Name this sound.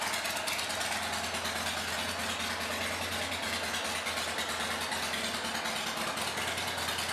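motorcycle engine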